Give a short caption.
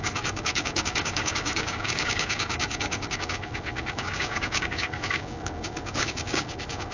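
Lottery scratch-off tickets being scratched in rapid back-and-forth strokes, scraping off the coating, over a steady low hum.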